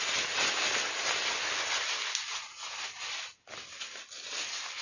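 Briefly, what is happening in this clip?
Thin nylon reusable shopping bag rustling and crinkling as it is crumpled and folded by hand to be stuffed into its own small pouch.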